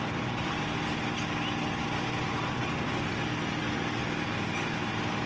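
Small engine running steadily at a constant speed with an even hum, typical of the generator that powers a lift-net platform's lamps.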